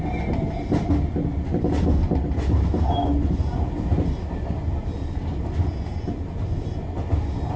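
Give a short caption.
Electric commuter train running along the line, heard from inside the carriage: a steady rumble of motors and wheels, with repeated clicks and clatter of the wheels over the rails.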